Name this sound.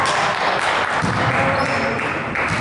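volleyball game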